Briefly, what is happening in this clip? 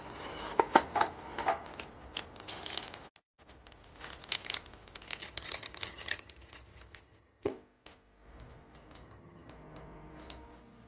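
Plastic wrapping on IKEA storage boxes being slit with a utility knife and pulled off, crinkling and tearing, with sharp clicks and knocks as the clear plastic boxes and their lids are handled on a cutting mat.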